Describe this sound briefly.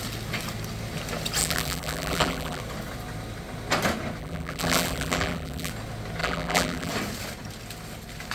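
Compact excavator's diesel engine running steadily while its bucket tears apart a wood-frame house, with repeated cracks and crashes of splintering lumber and falling debris.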